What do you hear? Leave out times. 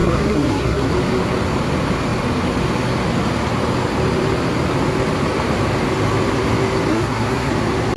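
Diesel engine of a Kramat Djati Jetbus coach running as the bus pulls away.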